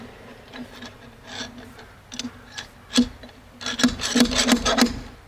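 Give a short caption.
Steel nail puller hammered down into a cedar cant to dig out a buried nail or staple: sharp metal-on-metal clanks that ring briefly, in three bursts of about four to six quick blows, with scraping in between.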